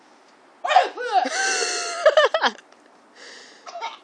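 A person's loud whooping yell that rises, holds a steady pitch for about a second and breaks into a few short bursts, the loudest near the end of the yell. A quieter breathy rush follows shortly before the end.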